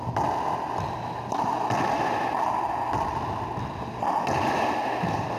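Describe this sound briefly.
Racquetball rally: the hollow rubber ball cracking off rackets and the court walls, about ten sharp hits at irregular intervals. Each hit echoes around the enclosed court.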